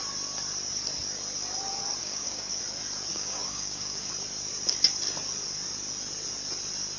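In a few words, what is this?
insects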